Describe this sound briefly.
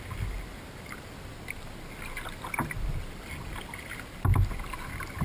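Paddling on calm water with faint water noise, broken by four short, hollow knocks against a canoe's hull.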